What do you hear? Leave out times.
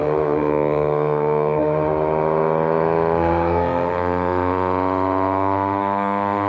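Honda CBR150R single-cylinder engine running through an aftermarket Daytona x Proliner short exhaust while riding.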